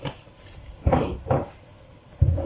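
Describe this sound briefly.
Kitchenware clatter: a string of separate sharp knocks and clinks.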